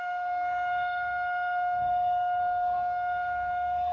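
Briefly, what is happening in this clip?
Federal Signal 2001-SRN electromechanical siren sounding its Full Alert signal: one steady, unchanging tone, loud, that swells and fades slowly as the horn rotates.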